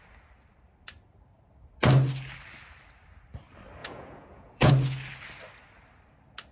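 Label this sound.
rifle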